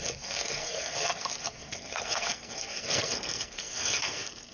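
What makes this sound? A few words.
plastic bag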